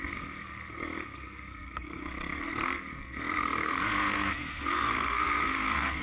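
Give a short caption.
Off-road dirt bike engine running and revving as the bike rides a rough dirt track, with knocks and rattles from the bumps.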